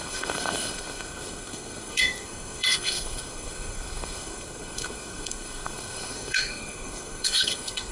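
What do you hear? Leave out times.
A metal spoon clinking against a stainless-steel food thermos as food is scooped out and eaten.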